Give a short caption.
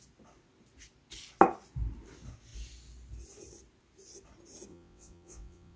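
A clear dish being moved about on a marble countertop by hand.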